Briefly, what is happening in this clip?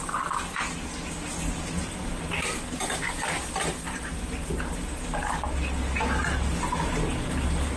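A metal spatula scraping and clinking against a stainless steel pan as crab pieces in thick sauce are stirred, in irregular strokes.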